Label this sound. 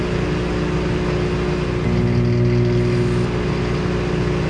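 machine hum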